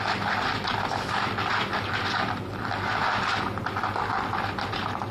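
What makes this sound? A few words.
cat eating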